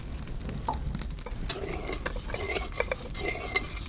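Metal spatula stirring and scraping sugar and water in a metal kadai to dissolve the sugar for syrup. Short scrapes and clicks start about one and a half seconds in.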